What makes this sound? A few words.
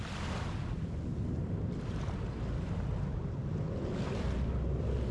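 waves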